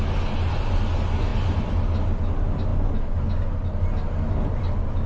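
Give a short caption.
Intercity bus engine running steadily with a deep drone, mixed with road and wind noise, heard from inside the moving bus.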